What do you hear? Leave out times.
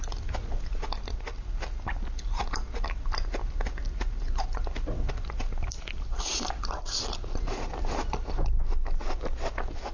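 Close-up biting and crunching of purple foam ice, a rapid crackle of small crunches as it is chewed.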